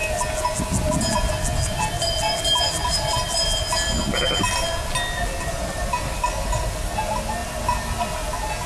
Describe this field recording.
Recording made on the shores of Lake Lautier (2350m) with a Roland R05 recorder